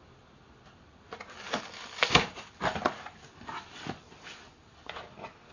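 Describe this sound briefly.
Cardboard carton being opened by hand.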